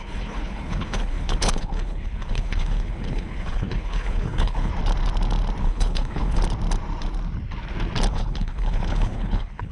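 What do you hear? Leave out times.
Mountain bike descending a dirt trail at speed: wind buffeting the camera microphone and tyres rolling over packed dirt, with frequent sharp knocks and rattles from the bike over bumps and jumps.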